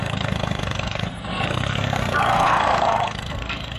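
Tractor engine running steadily at idle, with a short high sound falling in pitch a little past two seconds in.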